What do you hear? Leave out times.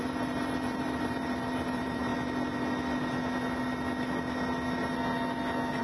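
Helicopter cabin noise: a steady drone of engine and rotors, with a constant low hum and several fainter, higher whining tones over a rushing noise.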